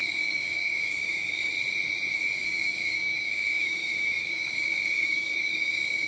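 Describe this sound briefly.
Night insect chorus: a steady, unbroken high trill of crickets, with a fainter low steady tone beneath.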